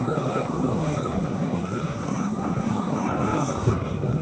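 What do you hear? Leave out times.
Loud, steady machine noise during asphalt shaving work, its level slowly rising and falling.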